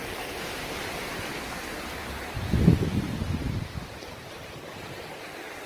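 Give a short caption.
Small sea waves washing and breaking over a flat rock shelf, a steady rushing surf.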